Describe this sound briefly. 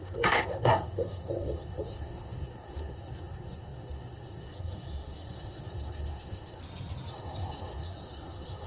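Hands rounding pieces of soft yeast dough into balls on a tabletop: quiet rubbing and scuffing of dough against the surface.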